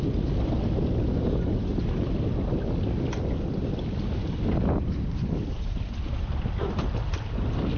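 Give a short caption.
Wind buffeting the microphone on an open boat at sea, a steady low rumble, with the run of boat engines and water around the hulls underneath.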